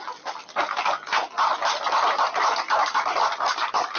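Crowd of rugby spectators shouting and cheering together, a dense mass of overlapping voices.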